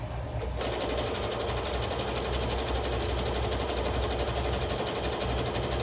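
Brother electric sewing machine starting up about half a second in and then stitching steadily at an even, rapid needle rhythm, sewing a zigzag seam through fabric.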